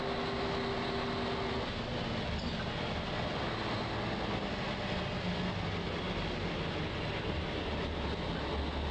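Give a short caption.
Ride noise inside a moving city bus: a steady rumble of the drivetrain and tyres, with a few humming tones that change pitch now and then as it drives.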